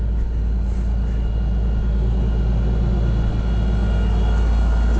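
John Deere 8520 tractor's six-cylinder diesel engine running steadily with a constant low drone.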